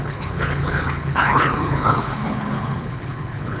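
Two small dogs growling in short rough bursts as they play-fight, over a steady low hum.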